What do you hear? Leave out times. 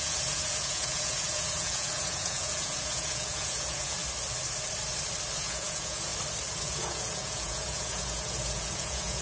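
Tomato sauce frying in olive oil and butter in a pan: a steady soft sizzle.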